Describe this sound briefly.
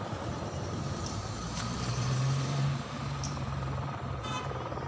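Road traffic outdoors: steady vehicle engine and road noise.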